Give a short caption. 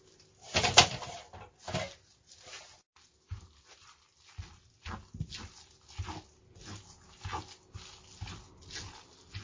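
Tofu and grated mountain yam being worked together in a suribachi (Japanese grinding bowl), with irregular soft scraping and squishing strokes.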